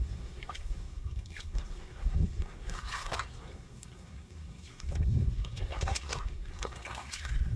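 Wet mud and shallow water sloshing and splashing in short bursts over a low rumble, which grows louder about four and a half seconds in.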